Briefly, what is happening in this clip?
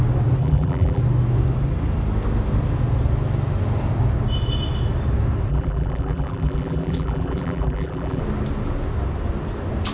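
Steady low rumble of road traffic, with scattered light clicks of tools and parts being handled and two short high-pitched chirps.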